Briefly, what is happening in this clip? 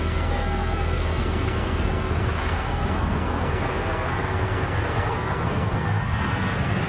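Jet airliner noise on an airport apron: a steady whine of several fixed tones.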